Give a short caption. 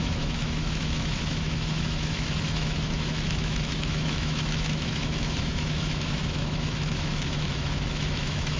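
Car driving in rain, heard from inside the cabin: a steady engine and tyre drone with rain on the windshield.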